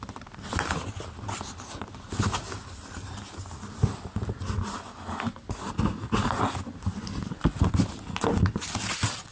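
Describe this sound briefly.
Sheet of A5 copy paper rustling and crinkling as fingers fold it and press creases into a paper airplane, with irregular small crackles.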